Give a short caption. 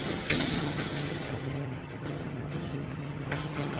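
Freight train cars rolling past, their wheels clicking and clattering over rail joints over a continuous low rumble.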